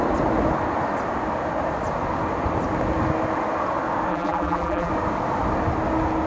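Airbus A321-211 airliner's twin CFM56 jet engines running as it rolls along the runway: a steady, even rushing noise with a low steady hum.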